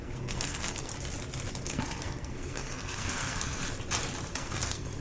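Small plastic packets of diamond painting drills crinkling faintly as they are handled, with light rustles and small ticks.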